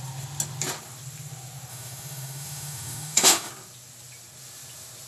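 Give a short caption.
Wire spider strainer scraping and clinking against a steel kadai as fried garlic is scooped out of the oil.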